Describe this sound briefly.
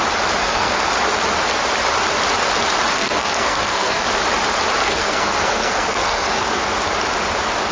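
Rain falling steadily, an even hiss with a few scattered drop ticks.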